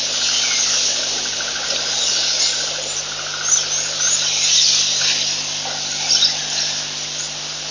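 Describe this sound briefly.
Many birds chirping and calling in short, overlapping calls, over a steady low hum.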